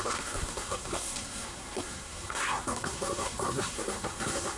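Tailor's shears snipping through layered fabric to trim the stitched neckline seam: a series of faint, irregular crisp snips and scratches.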